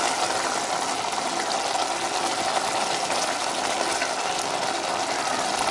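Onion-and-tomato sauce bubbling and sizzling steadily in a pot on the stove as it cooks down, stirred with a wooden spoon.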